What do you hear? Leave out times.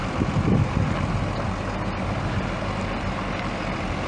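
Cummins ISB 5.9-litre inline-six turbo diesel in a Ford F650 truck, running steadily.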